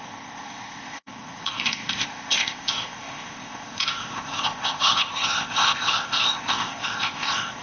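A metal file scraped and knocked against the metal parts of a dismantled bicycle, in irregular strokes: a few sharp scrapes about two seconds in, then a busier run of scraping and clinking from about halfway.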